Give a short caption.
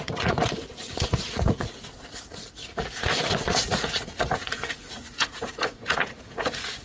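Old paper brochures and manuals being leafed through and shifted by hand: dry paper rustling, sliding and crackling in irregular bursts with quiet stretches between.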